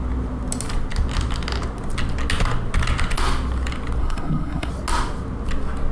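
Computer keyboard typing: scattered keystrokes, with two louder key strikes about halfway through and near the end, over a steady low hum.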